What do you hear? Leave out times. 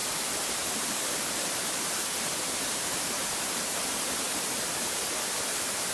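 Kotte Falls, a narrow forest waterfall, pouring steadily onto rocks into its plunge pool: a dense, continuous rush of falling water.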